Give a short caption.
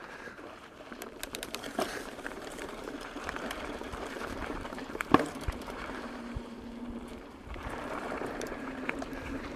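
Mountain bike rolling fast on a dirt trail: tyre noise and wind rushing over the microphone, with the bike rattling over bumps and a few sharp knocks.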